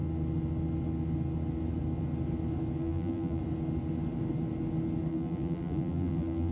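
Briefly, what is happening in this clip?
Cabin noise of a Boeing 737-800 in the climb: the CFM56 turbofan engines and airflow make a loud, steady drone with a low hum and several held tones, shifting slightly in tone a few times.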